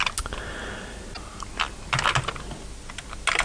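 Computer keyboard being typed on, faint, in three short bursts of key clicks with pauses between.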